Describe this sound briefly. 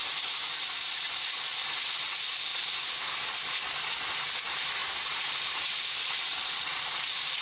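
A train running at high speed, heard inside the driver's cab: a steady rushing running noise with a thin high whine, unbroken throughout.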